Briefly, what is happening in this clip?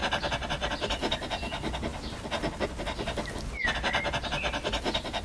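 Birds chirping in short gliding calls.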